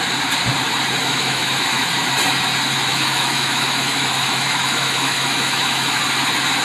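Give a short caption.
Band sawmill cutting lengthwise through a large meranti log: a steady grinding rasp of the blade in the wood.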